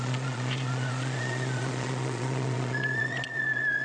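Suzuki 90 hp outboard motor running steadily at speed, a low drone under wind and water rush. Over it is a high wavering tone that glides up and down, with one long held note near the end.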